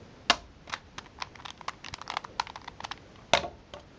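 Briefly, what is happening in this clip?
Plastic Rubik's-type cube and pyraminx being handled and set down on a wooden table.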